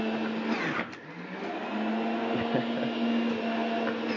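Stainless-steel centrifugal juicer running as it juices apples and beets, a steady motor hum. Its pitch sags about half a second in, then climbs back. Near the end it falls again as the motor winds down.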